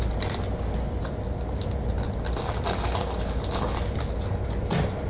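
Trading cards and foil card packs being handled, with soft rustling and light scattered clicks, and a single sharp knock about four and a half seconds in.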